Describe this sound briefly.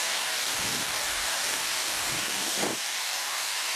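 Heavy downpour of rain falling on a wet street, a loud steady hiss.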